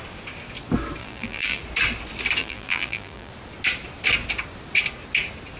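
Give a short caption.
Plastic clicks and short rattles of a copier's wiring harness being handled as its connectors and cable clips are worked free at the power supply board.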